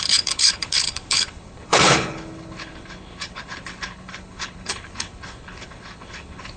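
Ratchet wrench clicking rapidly as it backs out a 12 mm bolt from a motorcycle's front brake drum strut, then a single loud metallic clank with a brief ring about two seconds in. Fainter, slower clicks follow.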